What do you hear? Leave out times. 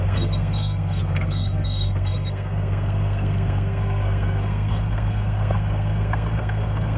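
Diesel engine of heavy earthmoving machinery running steadily, its pitch dipping briefly a few times. Short bursts of high-pitched beeping from a reversing alarm come through on and off.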